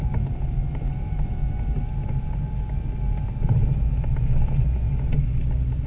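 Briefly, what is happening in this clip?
Toyota Land Cruiser 80 Series running on an off-road trail, a steady low engine and drivetrain rumble.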